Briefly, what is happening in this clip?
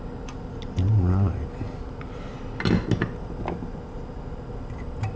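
A soldering iron is set down on the workbench.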